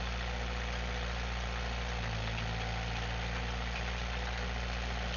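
Skid steer engine idling steadily, its low note shifting slightly about two seconds in.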